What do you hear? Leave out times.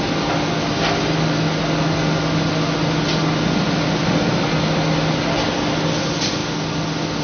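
CNC wood-turning lathe running on a turned wooden leg: a steady two-note motor hum under a constant hiss, with a few brief louder hissing surges.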